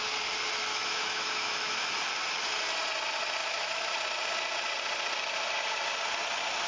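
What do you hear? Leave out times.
Metal rail and ruler scraping and clicking as they are set on an oak board.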